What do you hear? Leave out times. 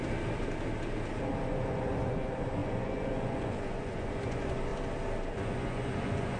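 John Deere 9500 combine running steadily while harvesting, heard from inside the cab: a constant diesel engine and machinery drone.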